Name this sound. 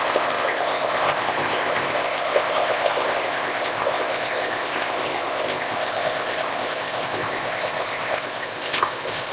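stream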